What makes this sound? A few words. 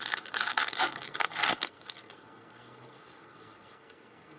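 card pack wrapper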